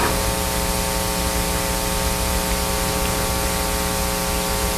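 Steady electrical mains hum over a faint hiss.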